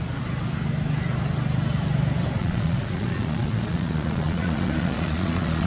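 A steady low engine hum, its pitch shifting slightly partway through.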